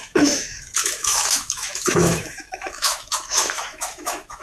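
Potato chips being handled and crunched, a run of irregular short crackles, with one louder low sound about two seconds in.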